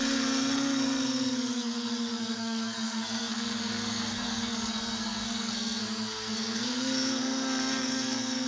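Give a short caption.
Quadcopter's electric motors and propellers whining steadily, heard up close from the camera on the craft, the pitch stepping up and down as the throttle changes.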